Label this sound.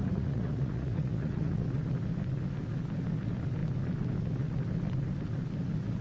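rumble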